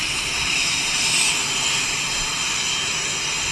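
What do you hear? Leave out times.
F/A-18 jet engines running on an aircraft carrier flight deck: a loud, continuous rumble with high turbine whines that glide up and down in pitch.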